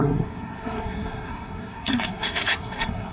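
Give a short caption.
Bottles and a plastic tumbler handled while mixing a drink at a kitchen sink.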